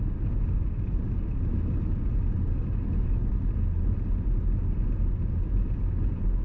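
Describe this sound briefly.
Car driving at a steady speed: a steady low rumble of engine and road noise, with a faint steady whine above it.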